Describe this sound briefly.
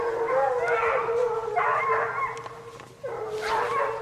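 A pack of hare hounds giving tongue together, several dogs' long overlapping baying cries, as they work a hare's line.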